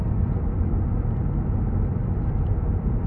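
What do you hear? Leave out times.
Steady road and driving noise of a car at motorway speed, heard from inside the cabin as a low, even rumble.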